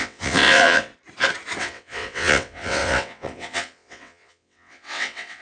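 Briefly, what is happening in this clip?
Corrugated cardboard boxes being handled and slid against each other.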